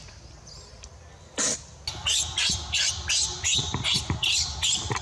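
Infant macaque screaming in distress while its mother grabs and bites it. A loud shriek about one and a half seconds in, then a rapid series of short, high screams, about three a second, ending shortly before the end.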